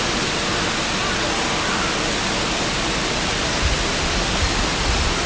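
Steady, even hiss of outdoor background noise, joined by a low rumble from about three and a half seconds in.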